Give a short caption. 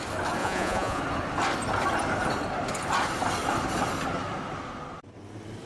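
Articulated electric tram rolling past close by on curved track through a junction.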